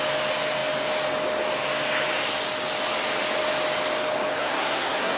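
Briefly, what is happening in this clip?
Pressure washer running, its lance spraying a jet of water onto a car's foam-covered panels to rinse off the pre-wash, top down.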